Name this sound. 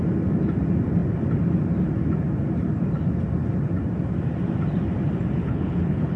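wind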